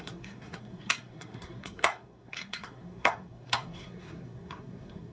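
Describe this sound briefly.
Kitchen scissors cutting into the hard shell of a cooked king crab claw, giving a series of sharp cracks and snips.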